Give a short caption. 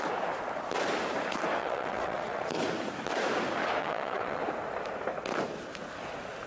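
Chili Snow 25 mm firework battery firing its shots: a fast run of sharp reports and bursting stars.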